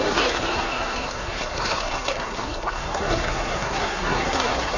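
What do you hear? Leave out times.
Water splashing and lapping in a shallow pool, a steady hiss with scattered small splashes and clicks.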